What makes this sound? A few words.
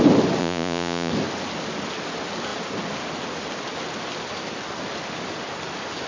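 thunderstorm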